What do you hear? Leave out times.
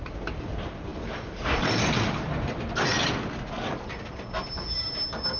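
Empty freight container flat wagons rolling slowly over the track: scattered metallic knocks.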